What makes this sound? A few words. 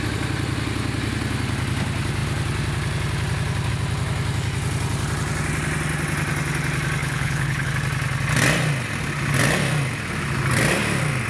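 motorcycle engine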